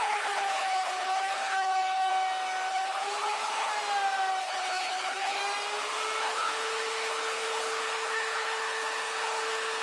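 Router in a router table spinning a rabbeting bit, cutting a step into the edge of a 3/4-inch MDF panel. It is a loud, steady whine whose pitch wavers a little as the bit takes the cut.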